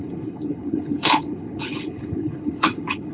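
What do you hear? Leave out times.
Irregular sharp clicks, taps and scrapes of a laptop motherboard being fitted and clamped into a metal PCB holder, with the holder's rails and clamps being slid and knocked into place.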